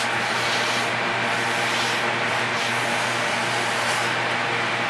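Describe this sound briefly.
Steady background hiss of an outdoor work area, with a few faint clicks and rustles from paint and tools being handled.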